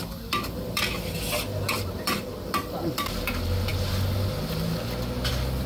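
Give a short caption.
Metal ladle scraping and clanking against a wok as noodles are stir-fried, over the steady sizzle of frying.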